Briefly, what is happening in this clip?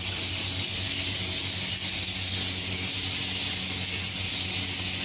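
Dense, continuous high-pitched chatter of a large flock of lovebirds, over a faint steady low hum.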